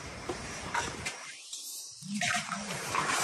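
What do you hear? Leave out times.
Handling noises of a new electric rice cooker and its parts: small clicks, knocks and clatter.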